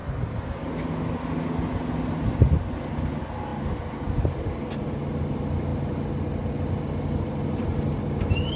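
BMW X1 sDrive28i's 2.0-litre twin-scroll turbocharged inline-four idling with a steady low hum. A single sharp knock about two and a half seconds in, and a high warbling tone starts near the end.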